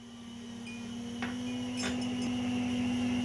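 Room tone with a steady low electrical hum, fading in. There are a few faint clicks about halfway through.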